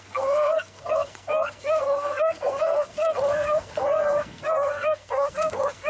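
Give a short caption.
Beagles baying on a rabbit's scent track.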